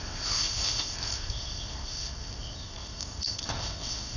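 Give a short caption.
Soft rustling and scattered light clicks of hands handling sherds of pottery on soil and leaf litter.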